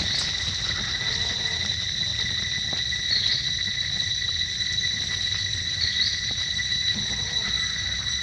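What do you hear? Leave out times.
Forest insects droning steadily with a high, even buzz.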